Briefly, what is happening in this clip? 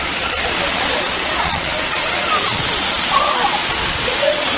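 Steady rushing rumble of passenger carriages rolling past close by behind a steam locomotive, with onlookers' voices calling out over it.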